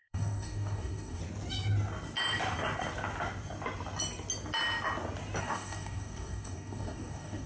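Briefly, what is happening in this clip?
A group of kittens meowing while feeding, among repeated short clinks of kibble and ceramic food bowls on a hard floor.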